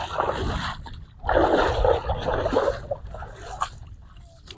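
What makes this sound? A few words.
water splashing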